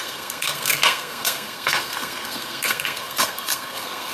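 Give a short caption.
A metal spoon mixing wet minced meat, glass noodles and raw duck eggs in a stainless steel bowl, clicking and scraping against the bowl at irregular moments.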